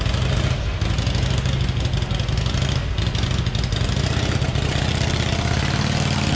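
Vintage motorcycle engine running with a steady pulsing beat as the bike pulls away, its pitch rising over the last couple of seconds.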